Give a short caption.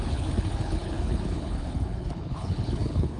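Mahindra Max 26 compact tractor's diesel engine running steadily while its front loader works and the tractor backs away.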